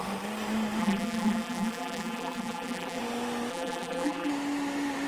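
Electric countertop blender running, puréeing fresh corn kernels with milk. Its motor hum holds steady, then steps up in pitch about three and a half seconds in.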